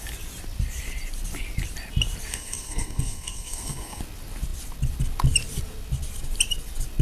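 Felt-tip marker writing on a whiteboard: light taps and scratching strokes, with short high squeaks from the tip as the letters are drawn.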